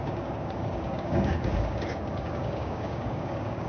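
Inside a MAN shuttle bus cruising at speed: a steady drone of engine and tyres. About one and a half seconds in comes a brief louder bump with some rattling, as the wheels run over a joint in the road surface.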